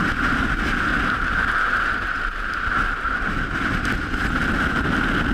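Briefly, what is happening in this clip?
High-mountain wind blasting across the camera's microphone: a loud, continuous rushing that swells and eases a little in gusts.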